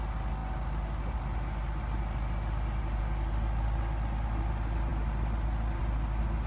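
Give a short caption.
Belarus MTZ 820 tractor's four-cylinder diesel engine running steadily under load as it pulls a seven-disc plough through the field, heard from the cab.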